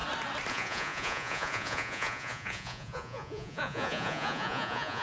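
Studio audience applauding and laughing, the clapping dying down about three seconds in.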